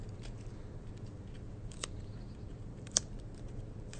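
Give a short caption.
Onions being peeled by hand: irregular dry crackling and tearing of the papery skin.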